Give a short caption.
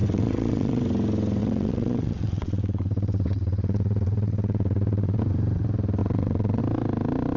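Dirt bike engine running under way, heard from the rider's position.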